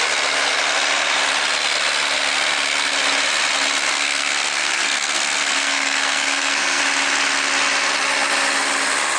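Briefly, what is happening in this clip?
LKT 80 forestry skidder's diesel engine running steadily at low revs, with no change in speed.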